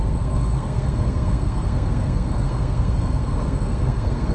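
Steady low rumble heard from inside a car's cabin as a freight train rolls across the grade crossing ahead.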